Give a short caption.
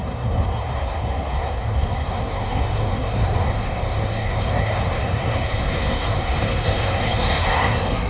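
Alstom Coradia LINT 41 diesel railcar approaching in the distance.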